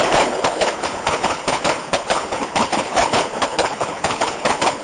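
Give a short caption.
First Great Western HST passing at speed close by: a rapid, even clatter of the Mk3 coaches' wheels over the rail joints over a loud rush of air and rolling noise.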